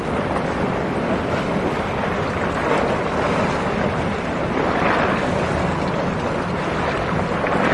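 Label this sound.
wind and waves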